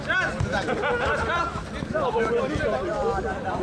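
Players' voices calling across a football pitch, with one sharp thud of a football being kicked about half a second in.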